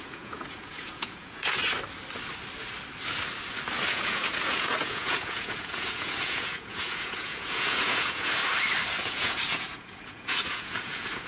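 Rustling of a nylon backpack being handled and unpacked, with straw crackling underneath. Two sharp clicks stand out, about one and a half seconds in and again about four and a half seconds in.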